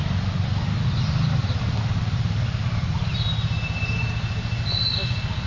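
Outdoor background sound: a steady low rumble with faint, thin bird whistles over it, one held note in the middle and a short higher call near the end.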